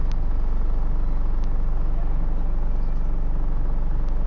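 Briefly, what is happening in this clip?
Bus running, heard from inside the passenger saloon as a steady low engine-and-road drone, with scattered light rattles and clicks.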